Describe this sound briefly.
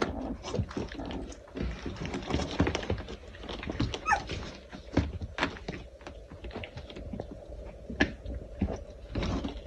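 Eighteen-day-old Labrador puppies moving about on a puppy pad.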